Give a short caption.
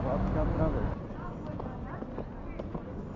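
Busy city street ambience.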